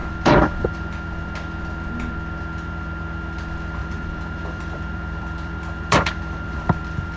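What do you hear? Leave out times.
Knocks and clunks of kitchen work at a counter and stove.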